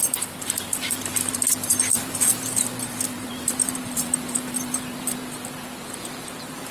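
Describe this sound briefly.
A dog running through long grass close by.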